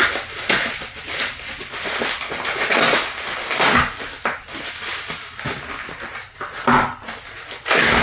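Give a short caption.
Cardboard mailing box being opened and bubble wrap and plastic bag packaging handled: scattered crinkles, tears and rustles.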